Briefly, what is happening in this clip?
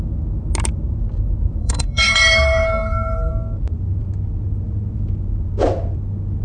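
Car driving, heard from inside the cabin: a steady low rumble of road and engine noise.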